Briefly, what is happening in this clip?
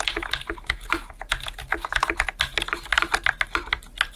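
Steady fast typing on a custom 60% mechanical keyboard fitted with Gateron Ink V2 linear switches lubed with Krytox 205g0, a polycarbonate plate and GMK keycaps, with a few short pauses.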